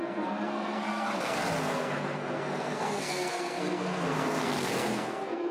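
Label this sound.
race car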